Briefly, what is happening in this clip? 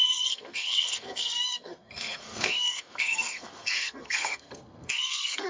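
FoxPro 'Vermin' rat distress call.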